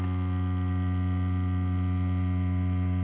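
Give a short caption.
Tattoo machine running with a steady low buzz as its needle pulls line work.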